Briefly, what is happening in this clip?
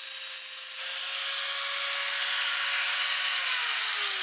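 Angle grinder grinding weld built up on broken gear teeth back into tooth shape.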